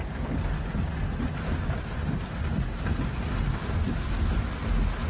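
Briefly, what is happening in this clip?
Heavy rain pouring onto a car's roof and windows, heard from inside the cabin over the steady low rumble of the car driving.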